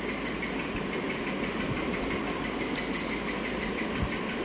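Steady background hum of a running motor, even in level, with faint high whine tones and no distinct events.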